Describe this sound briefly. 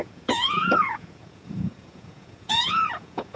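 Young kittens, about three and a half weeks old, mewing.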